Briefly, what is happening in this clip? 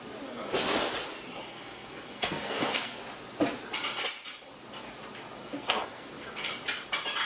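Kitchen dishes and metal utensils clattering and clinking in an irregular run of knocks and rattles.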